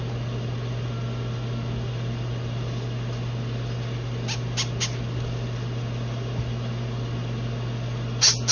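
Parrot chick calling from inside its opened shell: three faint short, high peeps about halfway, then three loud ones near the end. A steady low electrical hum runs underneath.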